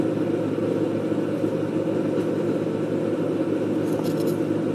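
A steady low hum, with a few faint light ticks about four seconds in.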